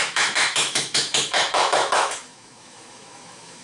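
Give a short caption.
Hand-twisted spice mill grinding over a sauté pan.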